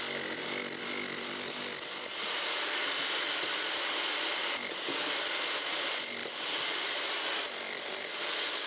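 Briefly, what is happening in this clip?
Electric rotary hammer with a chisel bit hammering continuously into an old brick wall, chipping out brick.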